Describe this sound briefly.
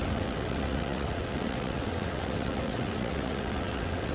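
A 1997 GM pickup's Vortec 5.7 V8 idling steadily just after being started, still cold and running in open loop.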